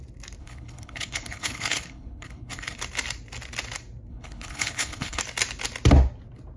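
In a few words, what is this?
puzzle cube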